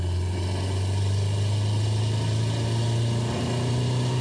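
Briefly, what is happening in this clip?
Turbocharged VW 1.9 L ALH TDI four-cylinder diesel at full throttle under hard acceleration, heard from inside the cab with the turbo on boost.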